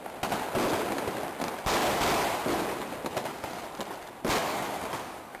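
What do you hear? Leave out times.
Fireworks going off: a dense run of sharp bangs and crackling firecrackers.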